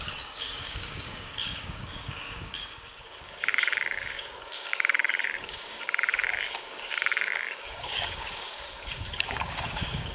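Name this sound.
insects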